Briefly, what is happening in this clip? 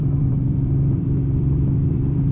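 Helicopter in flight: a steady, loud drone of turbine and rotor noise with a low hum.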